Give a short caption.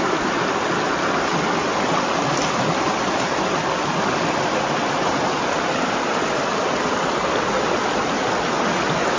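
Stream water running over rocks, a steady rushing with no change.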